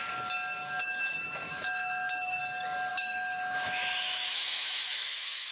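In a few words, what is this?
steam whistle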